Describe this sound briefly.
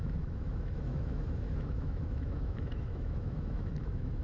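Wind buffeting the microphone of a camera on a moving road bike, a loud steady low rumble mixed with tyre noise on asphalt.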